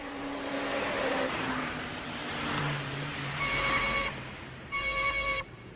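A rushing noise with a steady low hum, then, from a little after the halfway point, three loud beeps, each about half a second long and a little over a second apart.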